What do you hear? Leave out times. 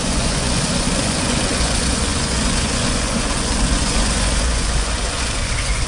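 Automatic rollover car wash gantry working over a car.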